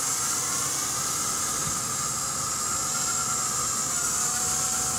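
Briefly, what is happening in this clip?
Walkera V120D02S mini electric RC helicopter in flight: a high motor and rotor whine whose pitch rises and falls as it manoeuvres.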